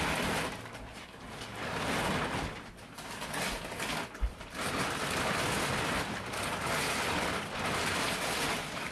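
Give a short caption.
Thin clear plastic wrap crinkling and rustling as it is pulled and bunched off a foam mattress topper. It is a continuous crackle with a few brief lulls.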